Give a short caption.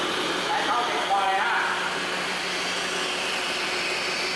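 Forklift engine running steadily with people talking in the background.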